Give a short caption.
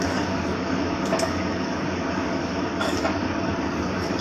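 Potato pieces frying in hot oil in a metal kadai, a steady sizzle, with a few clinks of a steel slotted spoon against the pan as fried pieces are lifted out.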